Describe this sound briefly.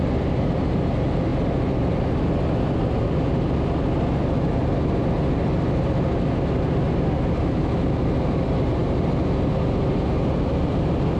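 Helicopter in cruising flight heard from inside the cabin: a steady, loud drone of rotor and engine with several held low tones, unchanging throughout.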